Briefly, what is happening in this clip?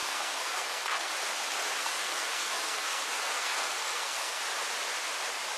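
Steady rushing of river and waterfall water.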